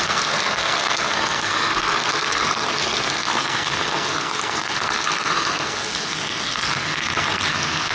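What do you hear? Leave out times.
Purple kale flower and white chard stir-frying in sesame oil over high heat: a steady sizzle throughout.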